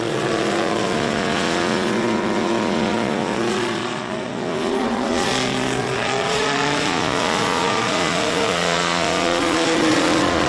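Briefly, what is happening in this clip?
Supercharged engine of a VK Holden Commodore screaming at high revs through a burnout, its rear tyres spinning in clouds of smoke. The revs drop and climb again several times.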